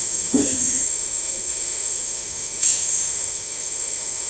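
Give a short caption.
A few faint taps and knocks from small metal work being handled at a jeweller's bench, over a steady high hiss.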